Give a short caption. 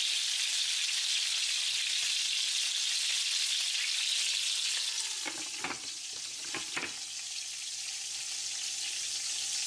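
Seasoned chicken pieces frying in hot oil in a skillet, a steady sizzle.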